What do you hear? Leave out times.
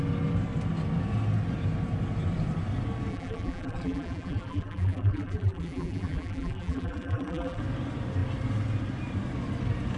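Tractor engine running steadily under load while ploughing, heard from inside the cab, its pitch wavering slightly up and down.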